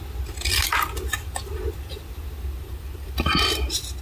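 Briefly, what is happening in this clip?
Small scissors snipping around a piece of white card: a few faint, separate cuts with pauses between them.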